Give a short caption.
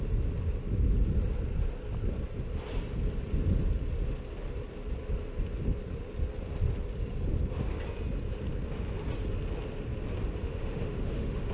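Wind on the microphone and road rumble from a moving Xiaomi Mi Scooter Pro 2 electric scooter, with a steady hum throughout.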